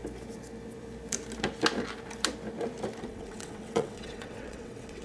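Scattered light clicks and taps of hands handling the refrigerator's plastic dispenser housing and the heater wires, about five in all, over a faint steady hum.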